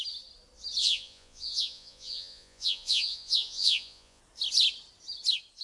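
Small birds chirping: repeated short, high-pitched chirps, each sweeping quickly downward, in irregular groups of two or three.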